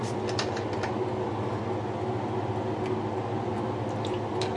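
Steady mechanical hum with a few light clicks and ticks scattered through it. Near the end, a thin stream of chocolate hazelnut liqueur trickles into a saucepan of hot chocolate.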